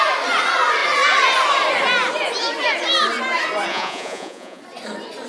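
A hall full of young children calling out and shrieking all at once, loud for about four seconds and then dying away.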